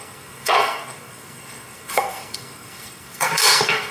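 Kitchen knife slicing apples thin on a wooden cutting board: a few separate knocks of the blade through the apple onto the board, the loudest pair near the end.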